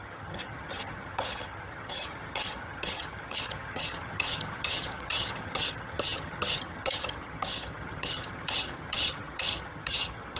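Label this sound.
wire brush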